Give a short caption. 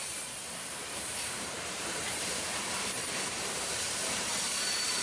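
Steady rumble and hiss of a freight train's covered hopper cars rolling past, steel wheels running on the rails.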